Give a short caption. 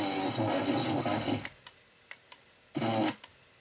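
Audio output of a Sony ST-157 FM tuner as its tuning button is stepped up from 87.50 MHz.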